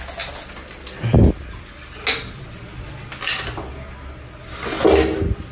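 Heavy aluminium fuel tank being turned over by hand on a tiled floor: a few metal knocks and thumps, the loudest about five seconds in.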